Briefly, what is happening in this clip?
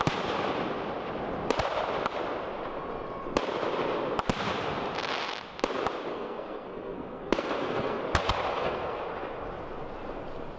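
Professional aerial fireworks display: shells bursting in rapid, irregular succession, dozens of sharp bangs over a continuous crackling.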